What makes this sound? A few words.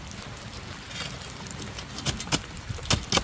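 clicks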